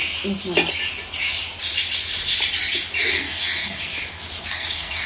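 Birds chirping steadily in the background, with a few light clicks of tableware, after a short spoken remark in the first second.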